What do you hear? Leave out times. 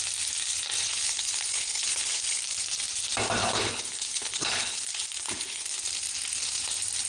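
A whole prawn sizzling steadily in oil in a nonstick frying pan, with a few clicks and scrapes of a metal fork against the pan.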